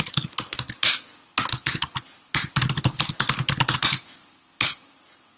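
Typing on a computer keyboard: quick runs of keystrokes with short pauses between them, then a couple of single key taps near the end.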